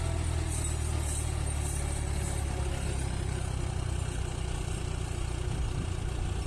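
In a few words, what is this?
tractor engine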